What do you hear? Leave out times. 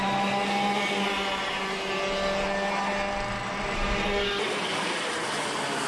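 Small two-stroke racing kart engines revving up and down as a pack of mini and micro karts laps the track, with pitch rising on the straights and dropping into the corners.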